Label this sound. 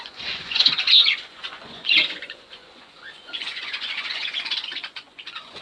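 budgerigar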